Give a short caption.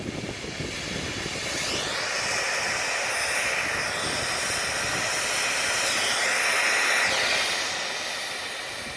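Steam locomotive venting steam from its cylinder cocks.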